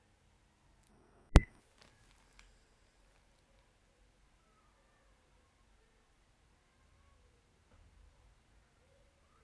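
A single sharp click about a second in, dying away within half a second; otherwise near silence with faint room tone.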